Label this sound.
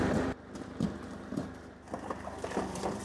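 firewood processor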